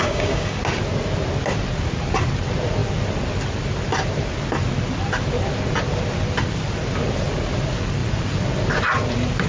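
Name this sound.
wooden stick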